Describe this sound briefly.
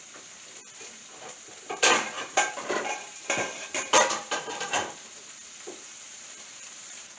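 Vegetables sizzling quietly in a frying pan with a little water.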